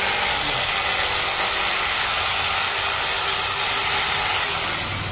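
DongCheng DMQ85 electric jigsaw running and cutting a curve through a plywood board: a steady, even whir that drops off a little near the end.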